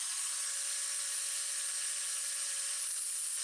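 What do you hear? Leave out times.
Angle grinder running at a steady high whine, its disc grinding down weld built up on the broken teeth of a tractor gearbox gear. The grinding hiss swells and eases again and again as the disc bites the metal.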